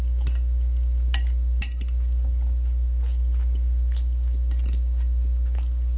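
Metal chopsticks clicking and clinking against a ceramic plate as food is picked up: scattered light clicks, with two sharper clinks about a second in. A steady low electrical hum runs underneath.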